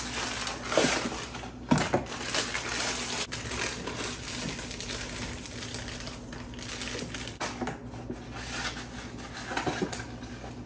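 Crinkling and rustling of a brownie mix box and its inner bag being handled, torn open and emptied into a stainless steel mixing bowl, with a few sharper clicks.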